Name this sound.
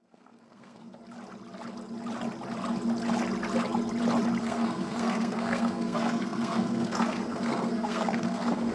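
water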